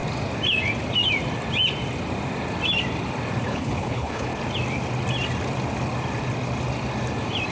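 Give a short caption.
Running water with a steady hiss and a faint high steady tone underneath, while a bird calls in short, sharp chirps, often two or three close together.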